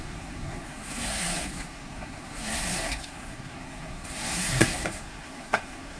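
Jack industrial walking-foot sewing machine stitching a leather bag handle fed through a folder attachment, running in three short bursts over a steady motor hum, with a few sharp clicks in the second half.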